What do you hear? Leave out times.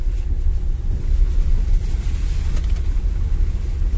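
Steady low rumble of road and engine noise inside a moving car's cabin.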